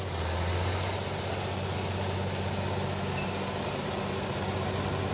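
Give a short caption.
Crawler bulldozer's diesel engine running as the machine pushes soil and brush, its engine note shifting up and down several times.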